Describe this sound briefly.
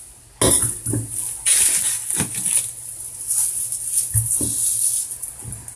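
Kitchen handling sounds.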